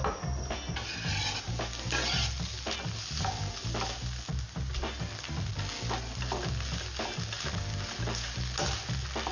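Diced carrot, onion, ham and cooked rice sizzling in a non-stick frying pan while a wooden spatula stirs and scrapes them. The sizzle grows louder about half a second in.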